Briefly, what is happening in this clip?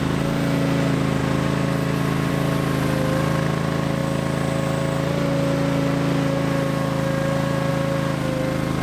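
Ingersoll 7020L garden tractor running steadily while it drives, the engine note overlaid by a strong, steady whine.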